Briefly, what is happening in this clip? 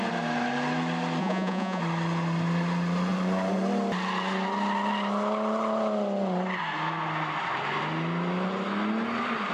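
Nissan S13 hatchback drift cars sliding sideways, their engines revving up and down in quick swings under throttle while the tyres squeal. The sound comes from several short runs in a row.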